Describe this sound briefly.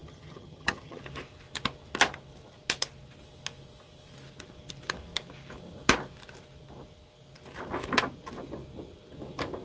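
A clear plastic face-shield sheet being worked onto the tabs of a 3D-printed frame by hand: scattered sharp plastic clicks and snaps, with rustling of the flexing sheet in a few stretches.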